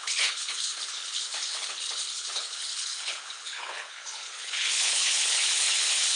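Water running from a newly installed bathroom faucet set to warm, the first water through its new supply lines while they are checked for leaks. The flow's hiss grows louder about four and a half seconds in.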